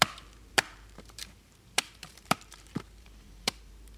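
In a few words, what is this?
hatchet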